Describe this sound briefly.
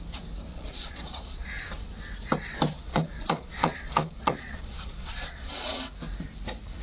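Crows cawing.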